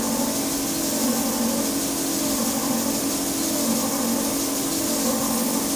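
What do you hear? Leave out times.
Linisher (belt sander) running steadily with a wooden workpiece held lightly against the moving abrasive belt, sanding its curved edges.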